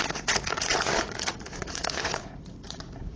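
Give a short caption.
Foil wrapper of a hockey card pack crinkling and tearing as it is opened by hand.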